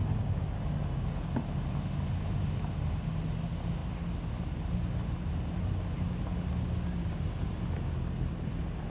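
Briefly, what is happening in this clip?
Car engines running at low speed as several cars pull slowly onto a gravel drive and park, a steady low sound throughout, with indistinct voices in the background.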